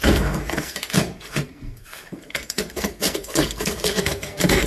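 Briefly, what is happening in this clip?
Packing tape on a large cardboard box being slit with a small cutter and the flaps pulled open: an uneven run of scraping, crackling and clicks.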